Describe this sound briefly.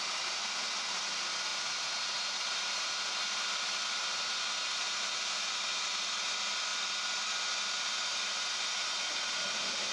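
CNC router's high-speed spindle running steadily as its bit trims the edge of a thermoformed plastic part: a continuous whine over cutting hiss.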